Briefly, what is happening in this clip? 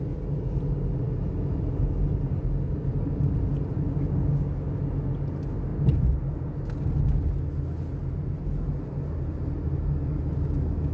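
Honda City sedan heard from inside the cabin while driving: a steady low rumble of its four-cylinder engine mixed with tyre and road noise.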